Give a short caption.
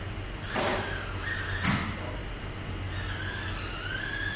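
A tiny micro FPV drone flying: its small motors and propellers give a high buzzing whine that rises and falls in pitch with the throttle. The whine cuts out briefly several times, and there are several sharp knocks.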